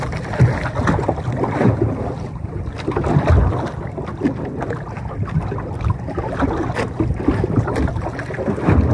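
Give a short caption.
Wind buffeting the microphone and waves slapping against a small outrigger boat rocking on open water, with scattered knocks and clatter.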